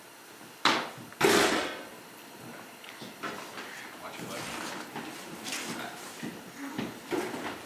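A MIG welding gun and its cable being handled and set down: two knocks about half a second apart, the second heavier and longer. Low voices murmur through the rest.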